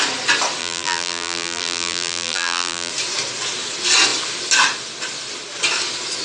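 Metal spatula scraping and stirring in an aluminium pressure cooker as mint and coriander leaves are sautéed into an onion-tomato masala, with a steady sizzle of frying underneath. The scrapes come unevenly, about one a second.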